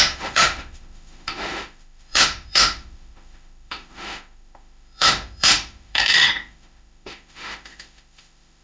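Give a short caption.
Hammer blows on a glowing-hot steel block resting on a steel anvil, forging a bevel around its edges.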